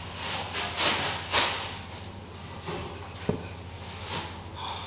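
Ceramic mug set down on a table with a sharp knock, after a few brief rustling, scraping handling noises, over a steady low hum.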